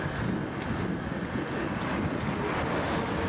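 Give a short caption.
Steady city traffic and road noise heard from a moving bicycle.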